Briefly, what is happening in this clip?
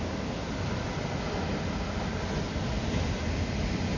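Rough surf breaking against coastal rocks.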